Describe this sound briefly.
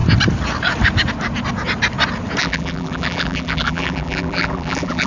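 A mixed flock of black-headed gulls and Canada geese calling over one another.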